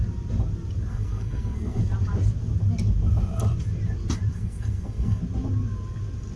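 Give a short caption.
Steady low rumble of a moving express train, heard from inside a passenger coach.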